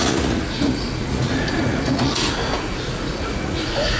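A small transformer set down on the metal pan of a spring dial scale: two clunks right at the start, then one sharp click a little past two seconds in.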